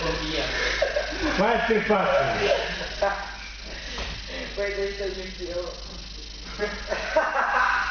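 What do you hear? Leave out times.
People's voices talking throughout, the words not made out, over a steady low hum.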